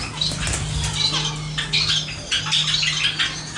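Small aviary finches chirping: many short, high calls scattered throughout, with a brief flutter of wings at the start, over a steady low hum.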